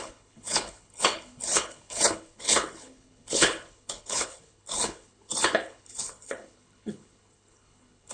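Kitchen knife slicing an onion on a wooden cutting board, the blade knocking on the board about twice a second; the cuts stop near the end.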